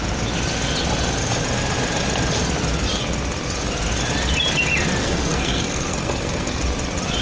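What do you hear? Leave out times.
Birds chirping.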